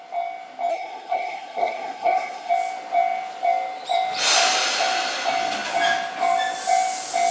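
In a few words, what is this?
crossing bell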